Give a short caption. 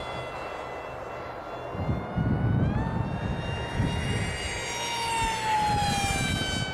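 Radio-controlled model jet flying overhead, its engine giving a high whine with many overtones.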